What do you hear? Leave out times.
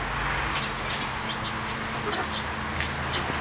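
Young chickens giving quiet, scattered soft clucks and chirps while perched together, over a faint steady low hum.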